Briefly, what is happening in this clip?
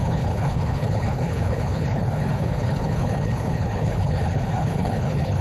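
Helicopter cabin noise in flight, heard through a phone's microphone: a loud, steady rumble of rotor and engine.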